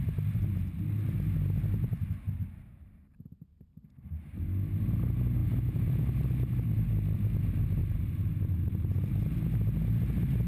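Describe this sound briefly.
Wind buffeting a GoPro Hero HD 2 flying on a stunt kite's lines, a loud low rumble on the camera's microphone.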